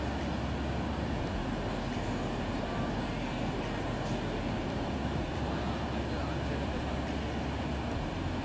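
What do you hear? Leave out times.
The American Falls at Niagara pouring: a loud, steady rush of falling water with a deep low rumble underneath, unbroken throughout.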